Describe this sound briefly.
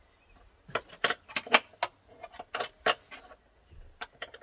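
Irregular small metallic clicks and clinks as a crimped cable lug and hand tools are worked onto a leisure battery terminal stud.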